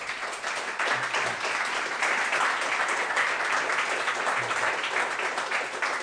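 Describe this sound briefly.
Audience applauding.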